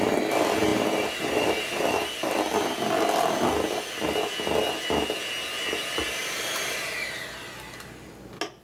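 Electric hand mixer running, beating a cream cheese and whipped-topping filling in a stainless steel bowl, its steady whine mixed with the beaters clattering against the bowl. About 7.5 s in, the motor winds down with a falling whine and stops. A single sharp knock follows a second later.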